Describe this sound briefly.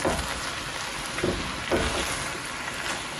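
Ground turkey and vegetables sizzling in a frying pan as they are stirred, a steady faint hiss broken by irregular scrapes and knocks of the stirring utensil against the pan.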